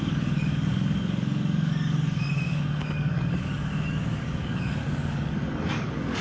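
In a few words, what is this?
engine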